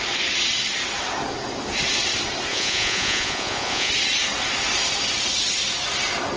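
High-velocity dog-grooming blower running: a loud, steady rush of air from its hose and cone nozzle, aimed at a bare forearm, swelling and easing slightly as the nozzle moves. Near the end the motor's whine falls away and the rush dies down as the blower is switched off.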